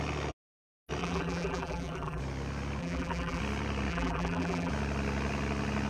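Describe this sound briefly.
An engine running steadily at a low idle-like pitch, under a constant hiss.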